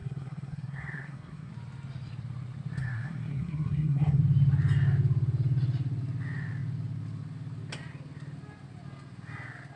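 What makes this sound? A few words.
crow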